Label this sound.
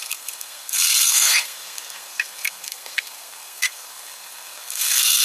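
rasping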